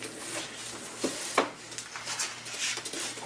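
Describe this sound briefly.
Handling noises as a flat-screen TV panel with a sheet-metal back is turned over and laid on a workbench: rustling, light knocks and clatter.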